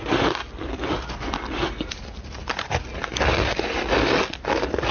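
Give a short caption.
Chunks of fluffy frozen ice bitten and chewed close to a clip-on microphone.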